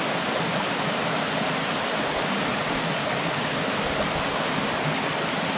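Shallow mountain stream babbling over a sand and gravel bed, a steady, even rush of running water.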